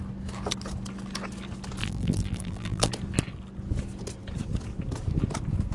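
Conventional fishing reel being cranked hard to bring in a hooked fish, its handle and gears giving irregular clicks and rattles over the steady low hum of a boat's engine.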